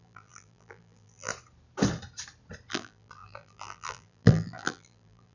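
Handling noise from a wallet being gone through and cards being pulled out: scattered soft rustles and clicks, with two louder sharp knocks, one about one and a half seconds in and one about halfway through.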